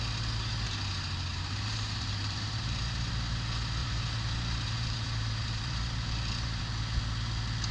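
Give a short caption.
JCB 8014 mini excavator's diesel engine running steadily while the boom, arm and bucket are worked.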